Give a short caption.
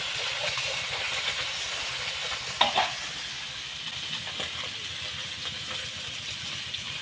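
Small whole fish frying in hot oil in an aluminium wok: a steady sizzle, with the odd scrape of a metal spatula.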